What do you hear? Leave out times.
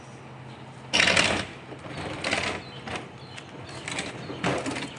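A big, heavy television being manhandled into a pickup truck: scattered knocks and scrapes.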